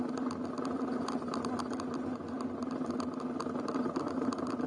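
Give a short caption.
Ducati Hypermotard's V-twin engine running steadily as the motorcycle is ridden along.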